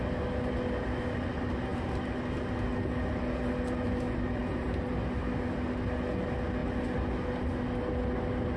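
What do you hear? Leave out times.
Running noise of a JR East E231-0 series electric train, heard from the floor of a motor car.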